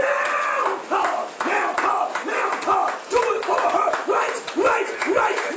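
Loud, excited shouting and wordless exclamations of ecstatic revival prayer, with voices rising and falling in pitch. Sharp clapping sounds run through it.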